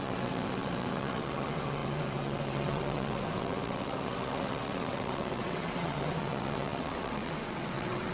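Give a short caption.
Off-road vehicle engine running under load while a mud-stuck Jeep Cherokee is pulled out of a flooded rut on a tow chain; the revs rise and fall several times as the throttle is worked.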